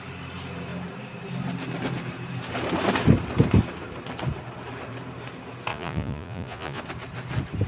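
Domestic pigeon cooing, with a few loud thumps about three seconds in and a quick run of clicks near the end.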